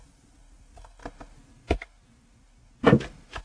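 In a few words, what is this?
computer keyboard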